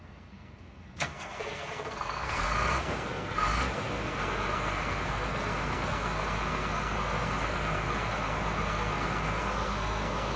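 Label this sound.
truck engine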